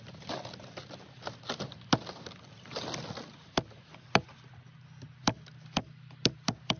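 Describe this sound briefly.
Small Fiskars hatchet chopping at a thin branch laid on a wooden chopping block: a long series of sharp knocks, coming in quick runs of several strikes with short pauses between.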